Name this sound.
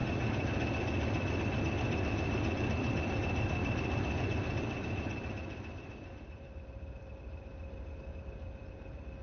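diesel train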